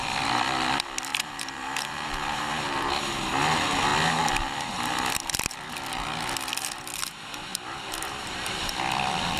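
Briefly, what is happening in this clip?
Motocross bike engine revving hard from onboard the bike, its pitch climbing and dropping over and over as the rider works the throttle through the gears.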